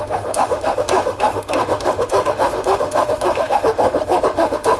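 Spoon working blended fruit pulp through a plastic mesh sieve: rapid, rhythmic wet scraping strokes as the juice is strained off.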